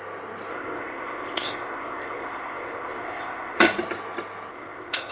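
Metal kitchen utensils clinking: one sharp clink about four seconds in, followed by a few lighter clicks and clinks. A steady low hum runs underneath.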